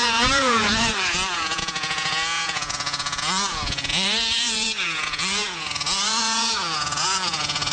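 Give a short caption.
Taylor 50cc two-stroke engine of a 1/5-scale Kraken Vekkta RC truck revving up and down again and again as it is driven.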